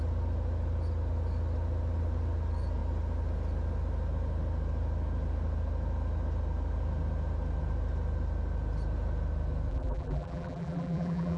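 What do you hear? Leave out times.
Cessna 182's six-cylinder piston engine and propeller droning at low power, heard inside the cabin through landing and rollout.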